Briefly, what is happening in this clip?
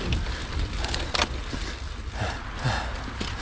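Mountain bike riding over a dirt singletrack: wind rushing over the camera microphone and the tyres rumbling on the ground. The bike rattles and knocks over bumps.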